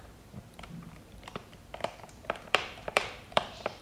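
Small screwdriver working the screws of a laptop's plastic bottom cover: an irregular string of sharp clicks and short scrapes, coming faster in the second half.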